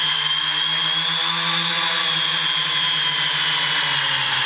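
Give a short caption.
Hexacopter's six electric motors and propellers running in flight, a steady buzzing whine whose pitch wavers up and down together as the motors speed up and slow down.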